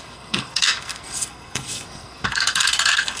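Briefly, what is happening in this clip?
An adhesive tape runner run across a small paper die-cut to lay glue on it: a couple of light clicks.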